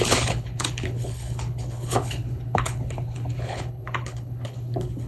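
Soft crinkle of a foil trading-card booster-pack wrapper as the cards are slid out, then a few faint ticks of the cards being handled, over a steady low hum.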